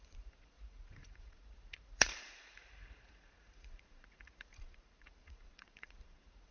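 A single shotgun shot about two seconds in, sharp and loud, its echo dying away over about a second: a shot at a flushing red-legged partridge that brings the bird down.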